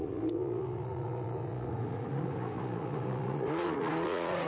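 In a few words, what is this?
car engine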